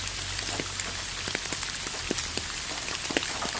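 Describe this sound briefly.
Steady rain falling, an even hiss with many individual drops ticking sharply through it, over a low steady rumble.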